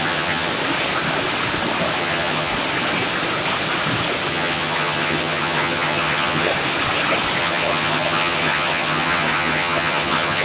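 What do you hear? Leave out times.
Waterfall spilling off a rock ledge and cascading down layered rock into a rocky creek: a steady rushing of water with a constant high hiss.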